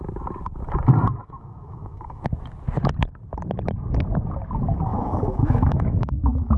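Muffled underwater sound of a diver moving along a riverbed: low rumbling water movement and gurgling, with scattered sharp clicks and a louder surge about half a second in.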